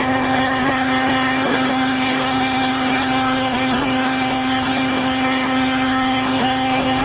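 A 1998 Amada H1080-1100W horizontal band saw running steadily, with a constant motor hum and whine.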